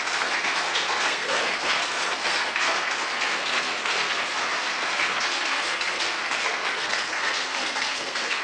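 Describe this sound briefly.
Audience applauding.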